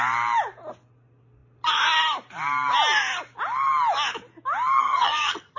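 Small dog howling in a string of short yowls, each rising and falling in pitch, with a brief pause about a second in.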